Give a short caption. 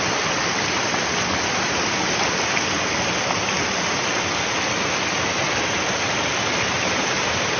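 Waterfall.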